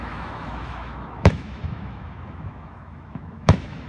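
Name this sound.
fireworks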